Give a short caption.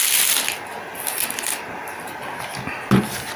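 Plastic shrink wrap being torn and crumpled off a Blu-ray case.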